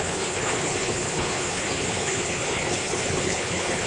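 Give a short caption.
Raw rabbit meat sizzling steadily in hot oil in a large aluminium pot as it goes in on top of browned onions and garlic.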